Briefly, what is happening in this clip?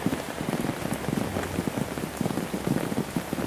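Steady rain falling, an even hiss of many drops striking wet surfaces, unchanging throughout.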